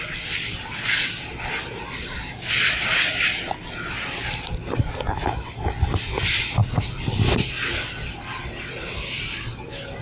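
A chalkboard duster rubbing across a blackboard in repeated swishing strokes, about one a second. A run of sharp knocks falls about halfway through.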